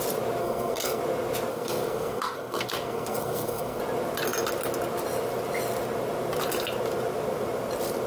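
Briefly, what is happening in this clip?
Scattered light clinks and taps of a plastic canning funnel being set on and shifted between glass canning jars as chopped onion is dropped in by hand, over a steady background hum.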